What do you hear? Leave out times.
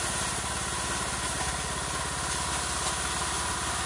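Riding lawn tractor's small engine running steadily as it works back and forth, with a few short sharp knocks along the way.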